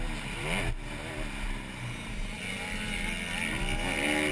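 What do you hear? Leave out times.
Honda CRF150R's single-cylinder four-stroke engine revving hard through the gears, its pitch climbing and falling again and again.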